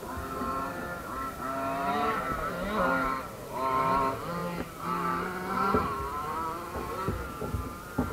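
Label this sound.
RC car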